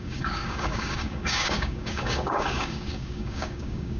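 Paper page of a hardcover picture book being turned, a few soft rustles and swishes of the sheet, the loudest about one and a half seconds in and again near the middle.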